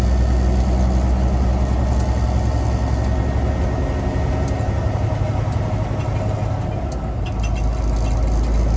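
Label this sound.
truck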